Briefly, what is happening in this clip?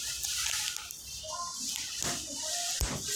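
Wet sand and water crackling and hissing, with many sharp clicks, as the sodden edges of a water-filled hole in beach sand break away.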